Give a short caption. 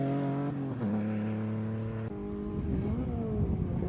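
BMW E36 sedan being driven hard through slides: its engine revs climb and fall again and again as the throttle is worked.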